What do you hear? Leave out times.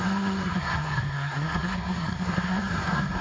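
Blade 350QX quadcopter's four brushless motors and propellers humming steadily in flight, the pitch wavering up and down as the motors change speed, over a low rumble.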